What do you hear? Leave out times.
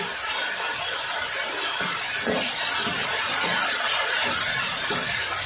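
Chopped onion sizzling in hot ghee in a kadhai, stirred and scraped with a wooden spatula, with a few light knocks of the spatula against the pan.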